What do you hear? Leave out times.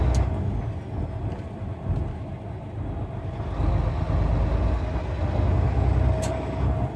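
Heavy truck's engine running with road noise while driving.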